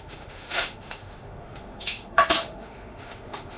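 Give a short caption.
A folding utility knife and a cardboard box being handled on a wooden tabletop: a handful of short, sharp clicks and knocks.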